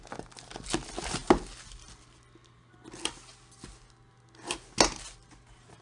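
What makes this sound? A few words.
card box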